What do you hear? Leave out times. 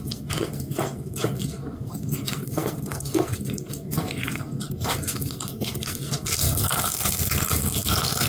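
Powdery reform fizzing in water, a steady crackle of many tiny pops.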